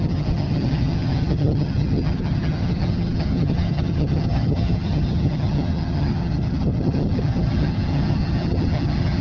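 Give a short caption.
BNSF double-stack intermodal freight train rolling past close by: the container well cars' steel wheels make a loud, steady rumble on the rails.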